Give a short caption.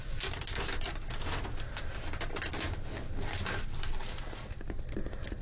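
Close-miked ASMR handling sounds.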